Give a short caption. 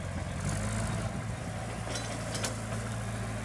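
JCB backhoe loader's diesel engine running and revving up and easing off several times as the machine drives through mud.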